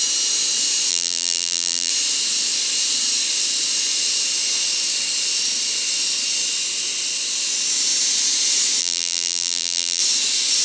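Cordless drill running steadily with a spinning brush attachment scrubbing shampooed car seat upholstery: a constant motor whine over the hiss of the bristles.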